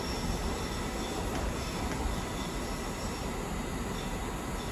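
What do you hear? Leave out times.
Light rail train running through a subway tunnel, heard from inside the car: a steady rumble of wheels on track with a faint steady whine.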